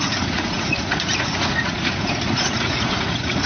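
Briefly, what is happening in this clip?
A draft team pulling a plow: irregular clicking and rattling of harness and plow gear, with hoof sounds.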